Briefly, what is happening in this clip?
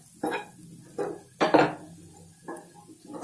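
A wooden spatula stirring and scraping sliced capsicum and onion around a nonstick kadai as they sauté with spice powders.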